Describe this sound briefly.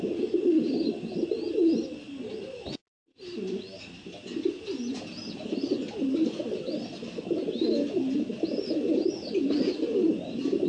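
Pigeons cooing continuously in overlapping, throaty calls, with repeated high chirps of small birds above them.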